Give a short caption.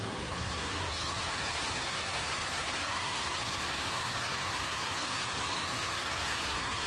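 Helicopter cabin noise in flight: the steady drone of the rotor and engine with air rushing past.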